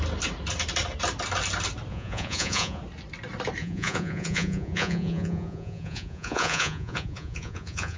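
Plastic toy kitchen utensils and a small toy pan tapping and clattering: irregular light clicks and knocks, with a couple of sharper knocks late on.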